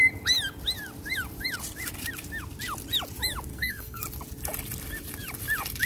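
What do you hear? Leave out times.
Five-week-old Pomeranian puppies yipping.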